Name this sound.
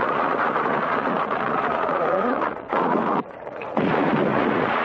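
explosion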